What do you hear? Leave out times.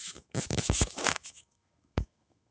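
Close rustling and scuffling of bedding and handling noise in two stretches.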